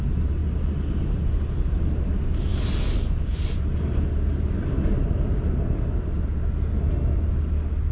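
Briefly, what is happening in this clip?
A steady low rumble, like distant engines or machinery, runs under a haze of noise.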